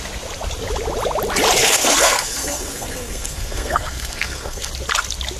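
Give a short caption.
Fish thrashing and splashing in the shallow water of a nearly drained pond.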